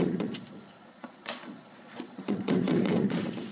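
Handling noise from a boxed merchandise set: the box is knocked, tapped and rubbed as it is turned over. The loudest clatter comes at the start and again about two and a half seconds in.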